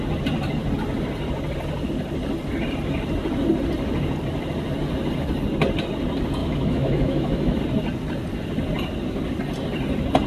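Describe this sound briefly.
LXD2 narrow-gauge diesel locomotive running along the line, a steady low rumble of engine and wheels on the track. A few sharp knocks break through it.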